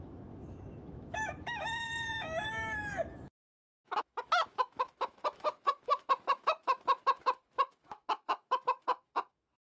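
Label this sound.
chicken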